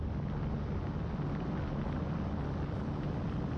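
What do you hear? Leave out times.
Onboard sound of an E-flite Carbon-Z Cub SS radio-controlled plane in flight: its electric brushless motor and propeller running steadily over a rush of air noise, the motor's pitch shifting up and down several times with the throttle.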